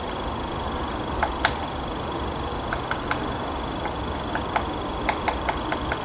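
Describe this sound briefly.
A distant great spotted woodpecker: scattered sharp ticks, single and in quick clusters, at irregular intervals. Under them run a faint steady high whine and a low rumble.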